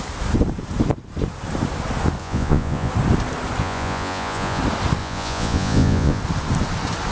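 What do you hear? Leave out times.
Strong, gusty wind buffeting the microphone, in uneven low rumbles and thumps.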